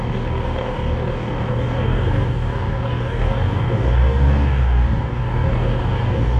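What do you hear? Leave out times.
Linde H50D diesel forklift running, with a steady engine drone and whine that swells a few times.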